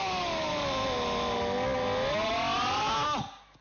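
One long drawn-out amplified call, sliding slowly down and back up in pitch, over loud crowd noise. It cuts off suddenly about three and a half seconds in.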